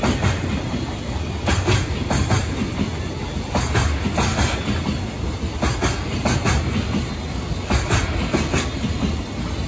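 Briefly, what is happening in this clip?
Container freight train's flatcars rolling past at close range: a steady low rumble of wheels on rail, with repeated clacks as wheel sets cross rail joints.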